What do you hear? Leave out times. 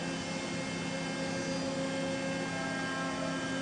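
Doosan VCF 850LSR vertical machining centre running, a steady mechanical hum with several held whining tones.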